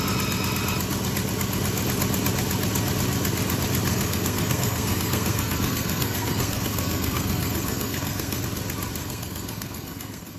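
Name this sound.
truck engine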